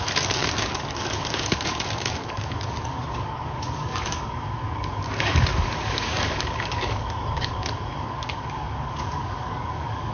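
Dry muskmelon seeds poured from a plastic packet into a non-stick kadhai, pattering and rattling against the pan with the packet crinkling, in two bouts: the first over the opening couple of seconds, the second around the middle. A steady low hum runs underneath.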